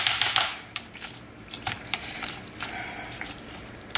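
A plastic masher working mashed avocado in a bowl: wet squishing with quick clicks and taps of the masher against the bowl. It is busiest in the first second and lighter after.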